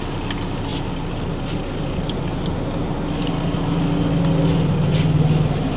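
Highway traffic heard from inside a parked car: a steady rumble that swells as a vehicle goes past, loudest about three and a half to five and a half seconds in, then fades. A few faint clicks sound over it.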